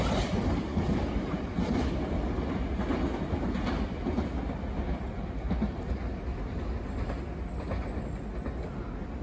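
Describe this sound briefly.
Semboku Rapid Railway 5000 series electric train pulling away from the platform. Its traction motors whine, rising slowly in pitch as it speeds up, while the wheels clack over rail joints; the sound fades as the train draws away.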